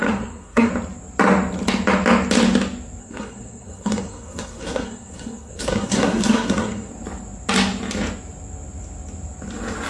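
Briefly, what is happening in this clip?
Plastic felt-tip marker pens clattering and knocking against each other and a paper sheet on a tabletop as gloved hands drop and shuffle them, in several quick flurries of clicks. A faint, steady high whine runs underneath.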